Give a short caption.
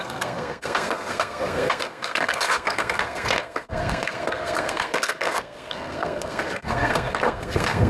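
Skateboard rolling on smooth concrete, with many sharp pops of the tail and slaps of the deck and wheels landing as flatground flip tricks are done one after another.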